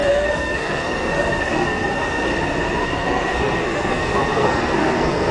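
Taipei Metro high-capacity steel-wheel electric train pulling out of the station, its motors giving a whine that climbs in pitch as it gathers speed. The running noise of wheels on rail grows steadily louder.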